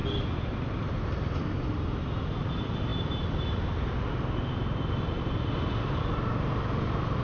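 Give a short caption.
Steady motorcycle riding noise picked up by a helmet-mounted camera: wind rushing over the microphone, with engine and traffic noise beneath it.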